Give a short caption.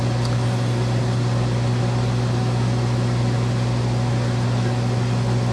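Microwave oven running.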